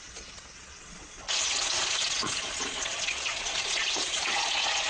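Samosas deep-frying in hot oil in a karahi. After a quiet start with a couple of small clicks, a steady sizzling and crackling sets in suddenly about one and a half seconds in and grows a little louder toward the end.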